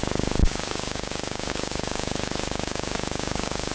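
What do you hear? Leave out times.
Steady hiss and static of a silent film transfer with no soundtrack, broken by five sharp pops spread through it.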